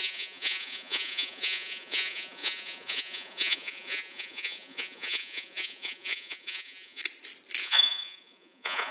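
Pepper mill grinding black pepper into a bowl of flour: a rapid run of short gritty crunches, about five a second, that stops about seven and a half seconds in.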